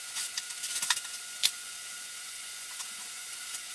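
A few faint clicks and light handling noises from a cordless drill and screws being worked under a benchtop, the loudest click about one and a half seconds in, over a quiet room hiss with a faint steady high hum. The drill's motor does not run.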